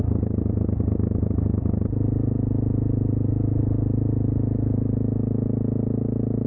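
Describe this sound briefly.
1988 Honda NX650 Dominator's single-cylinder four-stroke engine running on the move.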